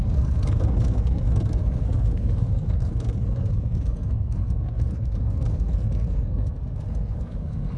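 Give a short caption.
Car driving along a road: a steady low rumble of engine and tyres.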